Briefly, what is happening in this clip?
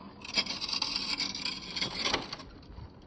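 RC4WD Trail Finder 2–based scale rock crawler climbing granite: its tyres scrape and grind on the rock and grit while the motor and gears whir.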